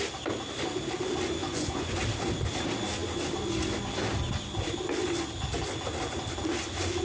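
A dove cooing over and over in short, low notes, with a few sharp knocks among them.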